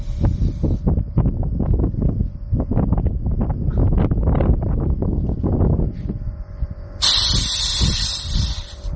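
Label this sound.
air hose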